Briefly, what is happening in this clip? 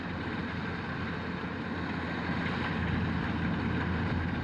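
Kubota rice combine harvester's diesel engine running steadily while the machine cuts and threshes standing rice.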